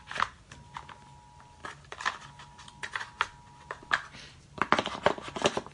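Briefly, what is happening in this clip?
Packaging and accessories from a new iPhone box being handled.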